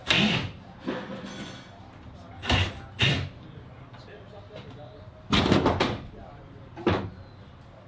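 A run of sharp knocks and bangs against the bare sheet-metal wall of a van being converted, about six in all, with a longer rattling cluster about two-thirds of the way through, as a wooden wall board is worked on and taken down.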